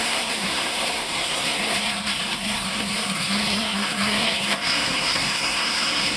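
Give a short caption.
Large vertical bandsaw running and ripping lengthwise through an old pine beam: a steady, loud, hissing cut with the machine's hum underneath.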